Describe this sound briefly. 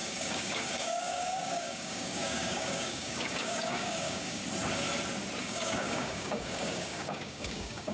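Narrow-gauge steam tank locomotive hissing steam while it stands and turns on a turntable.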